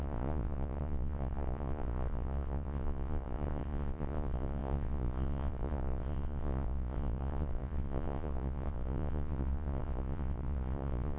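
Wind rushing over an action camera's microphone as it moves along a street, over a steady low rumble from the moving vehicle and road.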